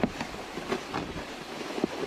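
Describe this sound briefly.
Plastic ice-fishing sled dragged across snow-covered ice.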